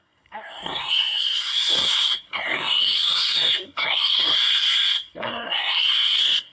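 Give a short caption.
A pig squealing over and over.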